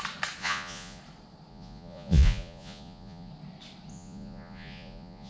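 A single gunshot about two and a half seconds in: one sharp, loud report with a short fading tail, from a hunter's long gun fired up into the trees at a squirrel. A few short, high-pitched sounds come about a second before it.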